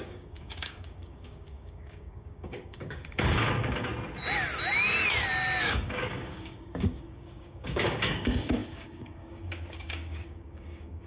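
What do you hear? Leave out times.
Intermittent clicks, knocks and metallic rattles from hand work on a range's sheet-metal body while the cooktop's mounting bolts are fitted.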